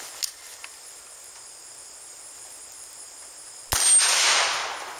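A single 5.56 mm M193 shot from a short-barreled AR-15 rifle about three and a half seconds in: a sharp crack followed by an echo that dies away over about a second. A smaller sharp click sounds about half a second in.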